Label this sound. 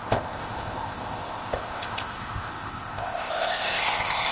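RC car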